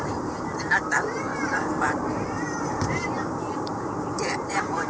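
Steady road and engine noise inside a moving car's cabin at freeway speed, with high, sliding voice sounds over it.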